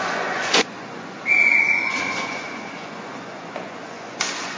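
A sharp knock, then a single blast of a hockey referee's whistle, one steady high note held for under a second and fading, stopping play for a faceoff.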